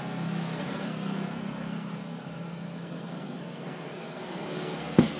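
Steady background hum of road traffic, with one sharp knock about four and a half seconds in as a glass tea mug is set down on the table.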